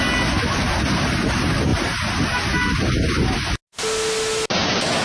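Muddy floodwater rushing in a torrent, with wind buffeting the microphone. A short break comes about two-thirds of the way in, followed by a brief steady tone, then the rushing water resumes.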